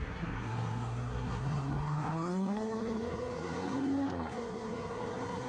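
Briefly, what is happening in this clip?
BMW F30's petrol engine heard at the tailpipe of its custom exhaust while driving. It runs steadily.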